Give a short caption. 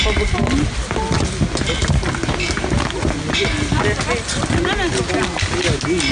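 Footsteps on stone steps and paving: irregular hard clicks, with people talking in the background.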